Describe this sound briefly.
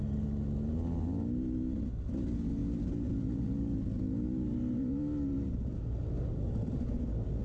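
Dirt bike engine being ridden on a trail.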